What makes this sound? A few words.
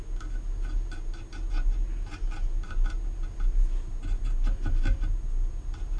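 paintbrush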